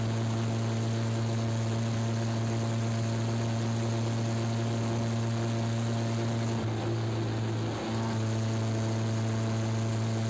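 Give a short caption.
Diesel tractor engine running at a steady speed under way, its hum holding one pitch.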